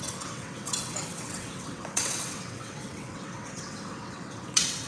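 Sections of a five-piece travel fishing rod clicking and knocking against each other as they are handled and fitted together: three sharp clicks, about one, two and nearly five seconds in, the last the loudest.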